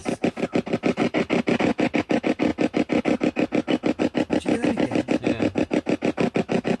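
Spirit box rapidly sweeping through radio stations: a fast, even choppy pulsing of static and snatches of broadcast sound, about ten a second. It cuts off suddenly near the end.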